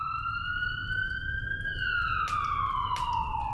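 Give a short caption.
Emergency-vehicle siren wailing.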